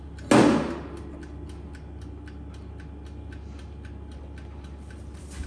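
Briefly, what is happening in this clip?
Mechanical timer on a small electric oven ticking fast and evenly as it counts down a 15-minute bake.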